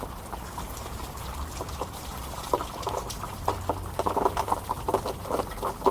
Court-St.-Étienne, Belgique - Sad rain
A sad rain is falling on this abandoned building. Drops fall onto garbages. This was a so sad land... Today, this abandoned building is demolished.